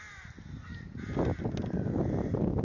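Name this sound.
crow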